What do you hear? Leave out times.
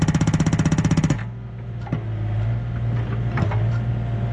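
Yanmar B37 mini excavator's diesel engine running, with a few knocks as the boom is positioned.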